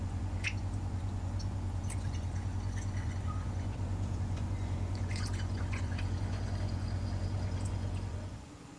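Water poured through a mesh funnel into a small model steam boiler, trickling and dripping, with a few light clicks. Under it a loud, steady low hum runs until it cuts off suddenly about a second before the end.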